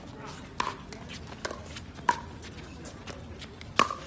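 Pickleball paddles hitting a hollow plastic pickleball in a fast rally: about six sharp pocks, half a second to a second apart, with a longer pause in the middle.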